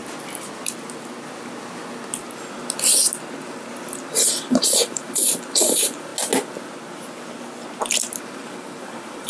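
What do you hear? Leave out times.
Close-miked eating: scattered mouth clicks and chewing.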